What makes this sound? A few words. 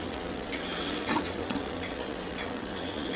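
room tone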